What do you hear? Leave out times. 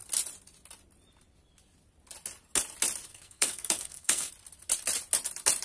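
Split bamboo strips being handled and woven by hand: scattered dry clicks and rustles.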